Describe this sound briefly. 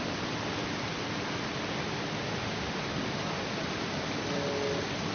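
Muddy runoff water rushing over stones and landslide debris, a steady, even rush of water.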